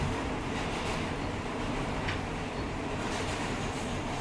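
New York City Subway E train car running, heard from inside the car: a steady, loud rumble with some clicking of the wheels over the rails.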